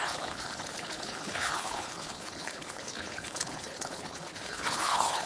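Jollof rice simmering in tomato broth in a non-stick pot, bubbling and popping steadily. A spatula stirs through the wet rice in three swishing strokes: one at the start, one about two seconds in, and the loudest near the end.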